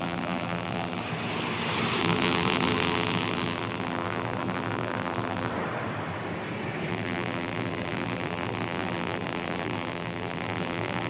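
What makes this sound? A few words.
stream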